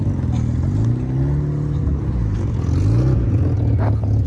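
A motor vehicle's engine running close by, its pitch rising and falling a couple of times as it revs. A few short clicks near the end.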